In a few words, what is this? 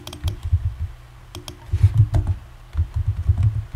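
keyboard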